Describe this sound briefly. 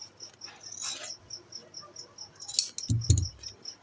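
Scissors snipping through cotton fabric, trimming close along a seam.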